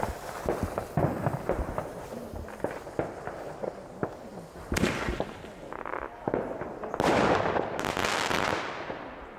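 A 30 mm single-shot firework mortar tube (Bombenrohr, 16 g net explosive) being fired. Its lit fuse sputters and crackles for about five seconds, then the tube launches its shell with a sharp bang, and about two seconds later the shell bursts overhead with a loud, rushing noise lasting about a second and a half.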